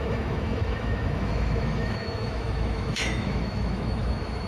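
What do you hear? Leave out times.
GM diesel locomotives hauling a freight train.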